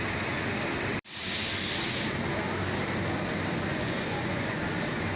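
Steady running noise of an Indian Railways WAP-5 electric locomotive standing at the station, a continuous whir and rumble. The sound cuts out for an instant about one and a half seconds in, followed by a brief hiss lasting about a second.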